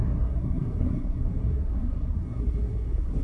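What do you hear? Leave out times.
Honda car running, heard from inside the cabin as a steady low rumble of engine and road noise.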